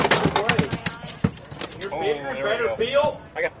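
A quick run of sharp knocks and wet slaps, lasting about a second and a half, from bass and bags being handled at a plastic weigh-in tub. Men's voices follow.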